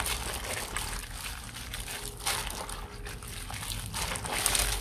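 Cured perilla leaves squeezed and swished by gloved hands in a stainless steel bowl of soaking water: faint, irregular sloshing and dripping, with the soft crinkle of thin plastic gloves. The leaves are being wrung out of their desalting soak.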